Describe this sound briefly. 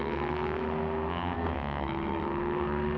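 Onboard sound of a small track motorcycle's engine at racing pace, its revs climbing and dropping again and again as it accelerates out of corners and shuts off into them, with wind rushing over the microphone.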